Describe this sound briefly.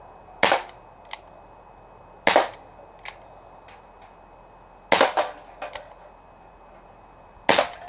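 Umarex Smith & Wesson 586 CO2 air revolver firing single shots.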